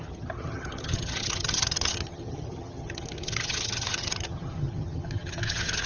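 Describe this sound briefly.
Long pointed fingernails scratching over a rhinestone-covered makeup brush holder, in a string of short, separate crisp scratches with brief pauses between them.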